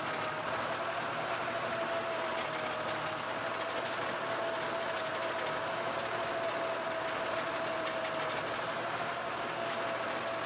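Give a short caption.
Massey Ferguson tractor's diesel engine running steadily under load while driving a rotary tiller, with a steady high whine over the engine noise.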